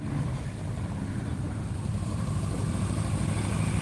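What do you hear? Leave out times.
Motorcycle engine running with a steady low rumble as a cruiser motorcycle rides past close by.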